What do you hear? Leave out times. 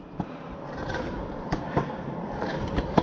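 Stunt scooter's wheels rolling over concrete, a continuous rolling noise broken by many sharp clacks and knocks of the deck and wheels hitting the ground on hops and landings.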